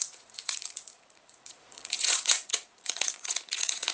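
Foil wrapper of a Yu-Gi-Oh! booster pack being torn open and crinkled by hand: irregular crackling and rustling, with a quieter lull about a second in before the crinkling picks up again.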